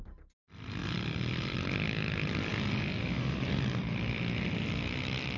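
Quad bike (ATV) engines running steadily at speed: a loud, continuous engine drone that starts after a brief cut to silence about half a second in.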